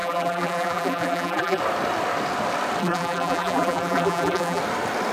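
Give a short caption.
Steady rushing wind noise on the microphone, with a faint steady hum running under it.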